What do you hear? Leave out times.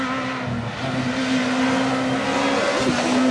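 Rally car engines revving hard, the pitch climbing and dropping again and again as they shift gears through tight tarmac bends. Several passes are cut together.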